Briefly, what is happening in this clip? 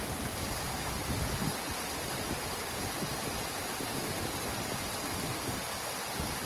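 Mountain stream rushing over rocks in small waterfalls and cascades, a steady wash of water.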